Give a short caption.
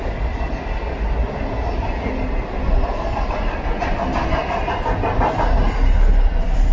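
Freight train of container-laden flat wagons rolling past: a steady rumble of wheels on rail with clacking over the rail joints.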